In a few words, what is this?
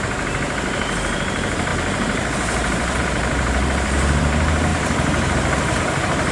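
truck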